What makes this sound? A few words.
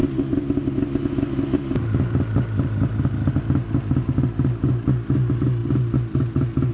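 snowmobile engine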